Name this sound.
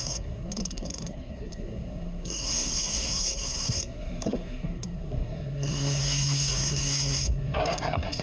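fishing reel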